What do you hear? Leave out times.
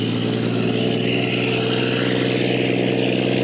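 Fishing boat's engine running steadily, a constant low drone with an even pitch, with a wavering hiss above it.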